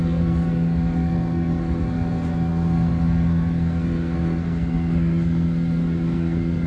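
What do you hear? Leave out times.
Airbus A321 jet engines at takeoff and climb power, heard from inside the passenger cabin: a loud, steady drone with a deep hum and several steady whining tones.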